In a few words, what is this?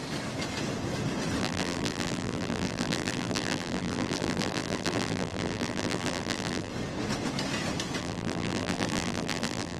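freight train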